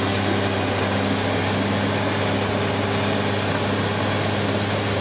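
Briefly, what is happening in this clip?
Caterpillar D6R XL bulldozer's diesel engine running steadily under load as the dozer pushes dirt, with a steady higher whine over it for much of the time.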